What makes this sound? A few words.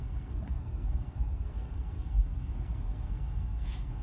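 car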